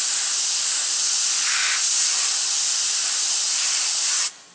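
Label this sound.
airbrush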